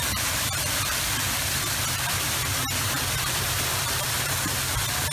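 Large outdoor fountain's tall water jet spraying and falling into its basin: a steady rushing hiss.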